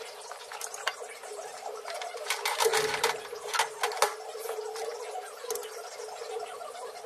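A steady hum with a cluster of clicks and clatter from about two to four seconds in, as welding leads and gear are handled at the welder cart.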